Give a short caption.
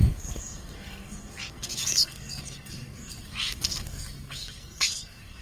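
European starlings giving short, scattered chirps and whistles, many sliding down in pitch.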